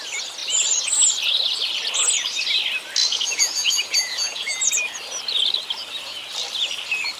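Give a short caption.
Many songbirds singing at once: a dense, continuous chorus of short chirps, whistles and trills.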